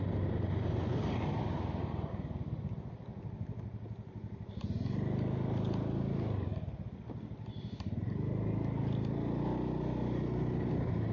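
Motorcycle engine running under the rider while riding along a street. It eases off twice, about two and a half and six and a half seconds in, and picks up again each time. A few light clicks sound over it.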